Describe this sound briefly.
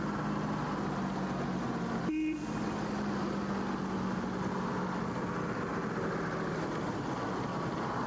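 An engine running steadily, a continuous low drone.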